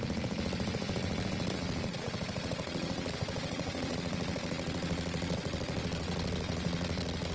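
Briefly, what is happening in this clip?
The newly restored 1903 Clement V-twin's clip-on engine running steadily with rapid, even firing.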